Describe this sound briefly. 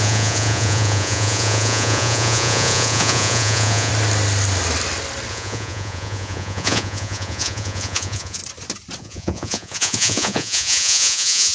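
Buggy engine running steadily under way.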